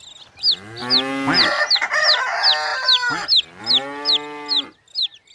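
Chicks peeping, a short falling cheep two or three times a second throughout, while a rooster crows loudly over them from about half a second in, the crow ending about four and a half seconds in.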